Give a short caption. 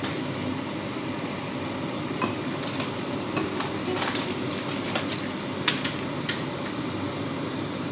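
Mixed vegetables cooking in a non-stick pan with a steady sizzling hiss.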